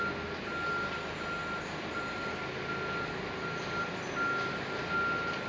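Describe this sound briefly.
Propane forklift engine running while its warning alarm beeps over and over.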